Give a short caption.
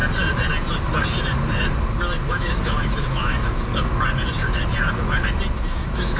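Road noise inside a car at freeway speed on wet pavement: a steady low rumble of tyres and engine, with indistinct talk over it.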